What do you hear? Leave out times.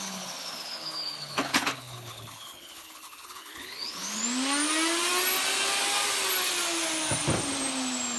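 Electric hand router running steadily while rounding over the edge of a wooden arched window frame.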